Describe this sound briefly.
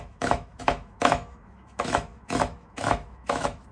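Kitchen knife slicing half a red onion on a plastic cutting board.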